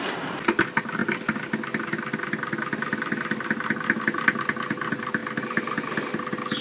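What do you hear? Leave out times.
Small mechanical toys running: a fast, continuous ticking and clicking with a faint steady whir.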